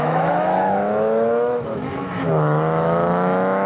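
Drift car's engine held at high revs, its pitch climbing steadily. About halfway through the note drops away briefly, then it comes back in and climbs again. A hiss from the sliding tyres runs underneath.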